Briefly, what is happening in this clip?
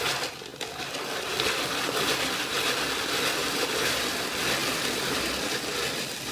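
Walnuts being ground in a hand-cranked rotary drum grater: a steady grating noise as the crank turns the drum and the nuts are pressed against it, grinding them finely.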